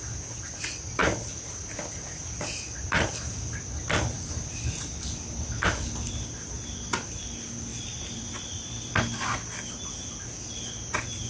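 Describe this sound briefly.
Naphthalene mothballs being crushed under a gloved fist on a wooden tabletop: sharp crunches and crackles at irregular intervals.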